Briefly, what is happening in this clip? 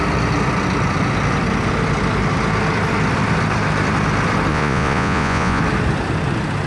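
Heavy diesel lorries moving slowly: a steady engine rumble as a lorry towing a fifth-wheel caravan rolls past.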